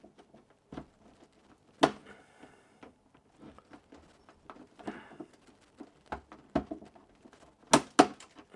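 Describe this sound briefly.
Plastic retaining clips of an all-in-one PC's back cover clicking and snapping loose as a plastic pry tool and plectrum are worked around the frame, with light scraping between.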